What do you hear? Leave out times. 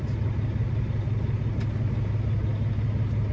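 Semi-truck diesel engine idling steadily, heard from inside the cab as an even low rumble. A few faint clicks from hands working at the dash switches.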